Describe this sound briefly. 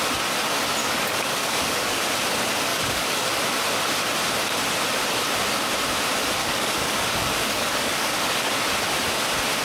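Steady rush of flowing stream water, with a few faint clicks of mussel shells being handled.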